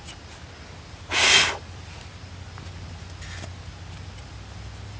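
A single loud, short snort through the nose, a little under one and a half seconds in. Faint clicks come from a grease tube and tub being handled, over a low steady background hum.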